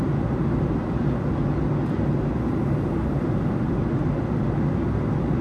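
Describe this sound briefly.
Steady low rumble of a jet airliner's engines and rushing airflow, heard inside the passenger cabin in cruise flight.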